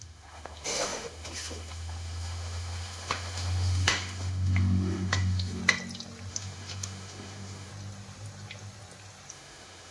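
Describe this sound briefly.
Dough snacks deep-frying in hot oil in an iron kadai, a steady sizzle with scattered clinks and knocks of a utensil against the pan.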